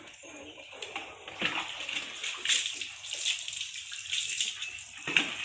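Water poured from a dipper over a goat, splashing off its coat onto a concrete floor in repeated pours.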